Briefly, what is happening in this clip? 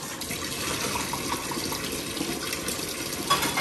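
Steak sizzling steadily in a frying pan on the stove.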